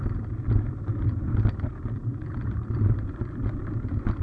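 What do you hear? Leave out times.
Mountain bike riding a dirt forest singletrack, heard through a camera carried on the bike: a steady low noise of the tyres on the trail and the shaking camera, with many scattered sharp knocks and rattles from the bumps.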